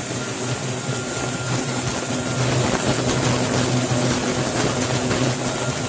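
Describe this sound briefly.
Water churning in a cleaning tank fed by a degassed fine-bubble liquid circulation device, a steady low hum with hissing water.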